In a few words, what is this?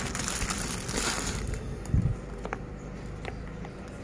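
plastic bag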